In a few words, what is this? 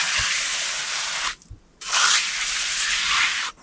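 trowel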